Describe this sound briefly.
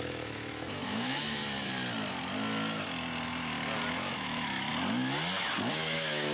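Dirt bike engines revving hard and repeatedly, the pitch rising and falling again and again as the bikes work up a steep forest climb.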